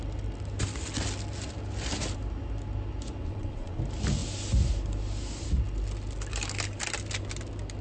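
Plastic ice-lolly wrappers and a plastic carrier bag rustling and crinkling as a hand rummages through a freezer chest, with a couple of soft knocks about halfway, over a steady low hum.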